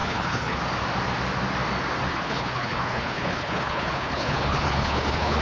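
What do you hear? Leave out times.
Steady road traffic noise.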